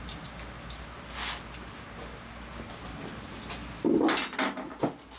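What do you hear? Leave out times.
Metal hand tools and sockets clinking and clattering against the steel lift table as they are handled.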